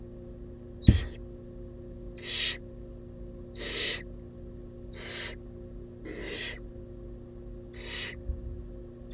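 Barn owl nestlings giving their rasping, hissing begging calls for food: about seven short hisses, one every second and a half or so. A single sharp thump about half a second in is the loudest sound.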